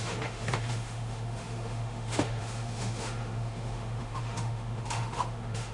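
Steady low hum with a few scattered light clicks and knocks, the sharpest about two and a half seconds in.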